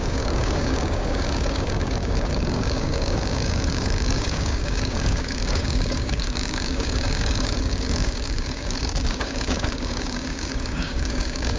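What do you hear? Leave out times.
Mountain bike riding down a trail: a steady rush of tyres and wind, with a constant fine rattle from the bike.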